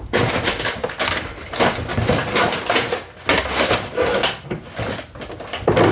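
Hands rummaging through a kitchen cupboard: bottles and cans clattering and knocking against each other and the shelf, with a loud knock about six seconds in.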